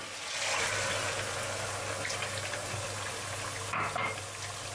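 Mushroom and white wine sauce simmering and sizzling in a frying pan with a steady hiss as the wine cooks off. Two short knocks about four seconds in.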